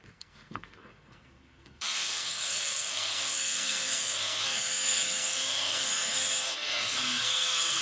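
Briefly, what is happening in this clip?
Electric drill spinning a drum of stacked wooden discs on a threaded rod while a hand presses against it, sanding the drum true.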